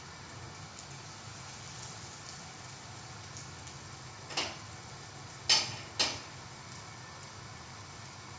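Eggs frying in tomato sauce in a pan, a steady sizzle, with three sharp knocks of cookware being moved on the stovetop a little past halfway through.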